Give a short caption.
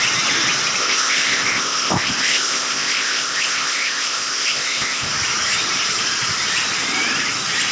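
Outdoor insect chorus: a steady high-pitched insect drone with a regular faint pulsing above it, plus a few soft thumps.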